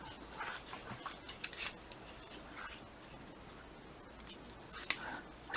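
Metal circular knitting needle tips clicking faintly and yarn rubbing as stitches are worked, in scattered small ticks, the most distinct a little under two seconds in.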